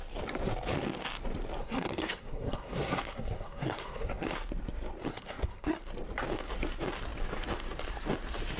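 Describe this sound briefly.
Chunks of shaved ice coated in matcha powder being bitten and chewed, with a dense, irregular run of crunches and cracks.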